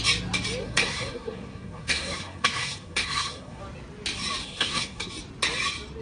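Metal spatula scraping and knocking around a large metal wok as fried noodles are scooped out. It comes as a quick, irregular run of strokes, each with a short metallic ring from the wok.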